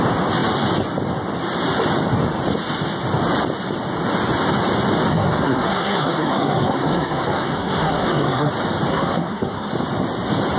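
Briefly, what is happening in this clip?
Wind buffeting the microphone over the steady noise of water and a small motorboat running, heard from aboard the boat.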